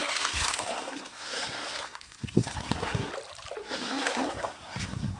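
Water hissing and trickling where a cast net has just landed in a pond, then sloshing, with dull knocks of handling close by and one sharp knock about halfway through.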